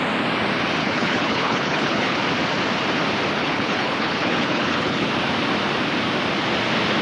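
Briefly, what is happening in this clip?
Iguazú Falls cascades rushing.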